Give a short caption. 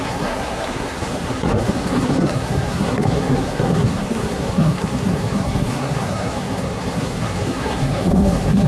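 Steady rain with a thunderstorm.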